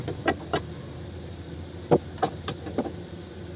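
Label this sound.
angle grinder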